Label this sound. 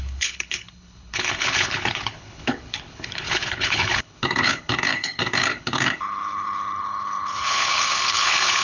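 frying food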